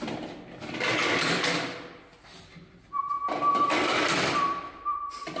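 Large plastic rings of a giant Connect 4 game dropped into the frame, clattering down the slots twice: once about a second in, and again for a longer stretch from about three seconds in.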